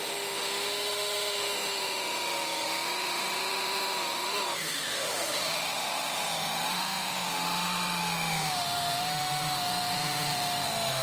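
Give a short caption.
Stihl Farm Boss two-stroke chainsaw running and cutting through a fallen tree trunk.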